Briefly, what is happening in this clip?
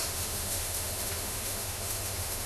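Crispy pork belly and chopped garlic frying in a steel wok with a steady crackling sizzle as the pork renders out more of its fat.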